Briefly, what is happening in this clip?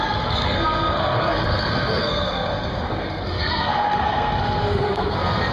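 Basketball bouncing on a hardwood gym floor during play, with players' voices echoing through a large hall.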